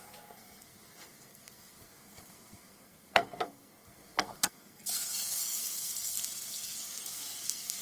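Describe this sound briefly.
Food sizzling in a pan and being stirred with a utensil.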